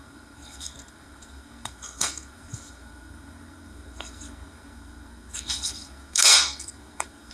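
Kizer Gryphon liner-lock folding knife being closed and flipped open. Its blade pivot and lock give sharp metallic clicks: one about two seconds in, the loudest and slightly longer snap a little after six seconds, and another click about a second later, with faint handling rustle between them.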